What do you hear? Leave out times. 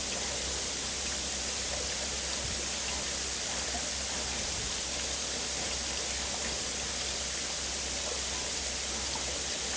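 Steady rushing background noise with a low hum underneath, at an even level throughout, with a few faint clicks.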